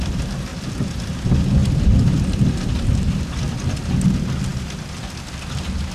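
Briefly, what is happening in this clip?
Steady rain falling, with two long rolls of low thunder.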